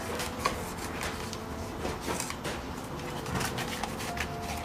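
Damp cloth rag rubbing and rustling as it wipes the inside of a plastic air-intake adapter, with small light taps scattered through, over a faint steady hum.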